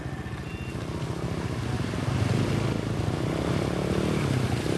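Small motorbike engine running as it rides through a shallow river ford, getting louder as it comes closer, with water splashing from the wheels.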